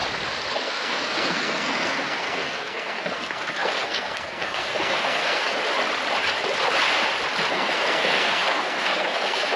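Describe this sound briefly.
Sea water rushing and splashing against the bow of a Leopard 45 sailing catamaran's hull as it moves through the sea, with wind buffeting the microphone. A steady wash of noise with no engine tone.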